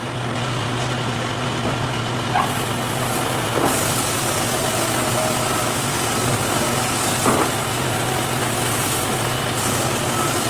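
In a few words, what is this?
sawmill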